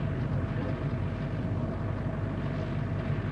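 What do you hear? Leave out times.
Steady launch-pad ambience beside a fueled Soyuz rocket: a continuous low rumbling hiss with a steady mid-pitched hum from pad equipment.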